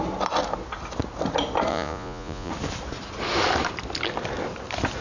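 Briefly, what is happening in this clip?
Metal parts of a planter gauge wheel assembly clinking and knocking as the wheel, spacers and mounting bolt are fitted by hand.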